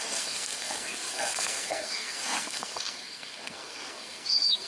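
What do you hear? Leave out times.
Lion cubs growling in short bursts as they bite and tug at impala scraps.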